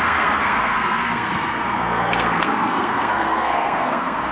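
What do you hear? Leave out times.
Road traffic: cars passing one after another.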